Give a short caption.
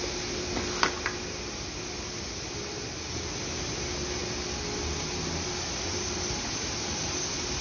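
Steady mechanical hum and air noise.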